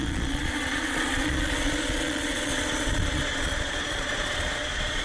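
RC tricopter's electric motors and propellers humming at a steady pitch, weakening about three and a half seconds in, under heavy wind buffeting on the microphone.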